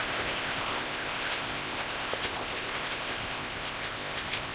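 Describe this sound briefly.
Steady rain falling, an even hiss with occasional individual drops ticking sharper above it.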